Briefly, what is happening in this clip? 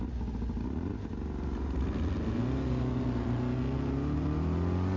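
Sand rail engines racing across the sand, revving up and dropping back again and again as they accelerate and shift gears.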